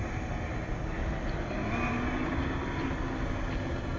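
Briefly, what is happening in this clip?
Electric drivetrain of a 1/10 scale MST CFX RC crawler, a brushed 27T motor and gears, whining and rising in pitch as the car speeds up across dirt, over a steady low rumble.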